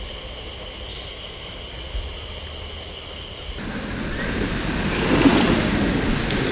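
Insects trilling in steady high tones over a low rumble. About four seconds in, the sound switches abruptly to a broad rushing noise that swells and then eases slightly.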